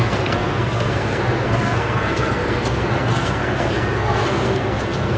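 Silicone spatula stirring and scraping scrambled eggs around a nonstick pan, in soft irregular scrapes over a steady low hum.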